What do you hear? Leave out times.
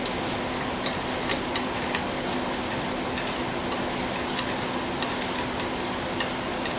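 Small, irregular clicks and ticks from the threaded star-nut installer tool being worked loose by hand at the bottom of the fork steerer, over a steady low room hum.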